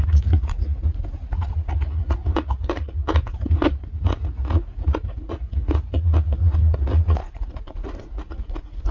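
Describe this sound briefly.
Close-miked chewing and mouth sounds of a person eating rice, fried tofu and sambal by hand, a steady run of many quick clicks.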